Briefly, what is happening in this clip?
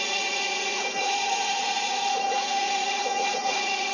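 CNC router spindle milling a wooden board.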